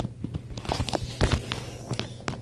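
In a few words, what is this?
clicks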